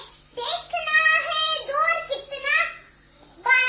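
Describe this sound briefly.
Speech only: a young girl speaking in phrases.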